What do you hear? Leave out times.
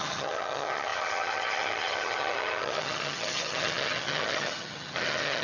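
Freight train passing.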